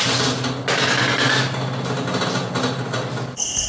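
Steel trowel scraping and smoothing a wet cement mortar bed on a concrete floor, in a few short scratchy strokes during the first second and a half, then fainter, over a steady low hum.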